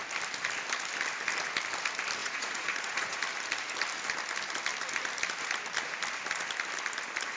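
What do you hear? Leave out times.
Audience applauding.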